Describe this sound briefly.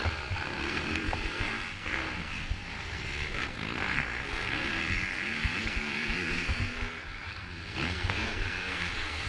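250 cc motocross bike engine revving hard and backing off over and over at race pace, its pitch repeatedly climbing and dropping. Low rumbling thumps from wind on the helmet-camera microphone run underneath.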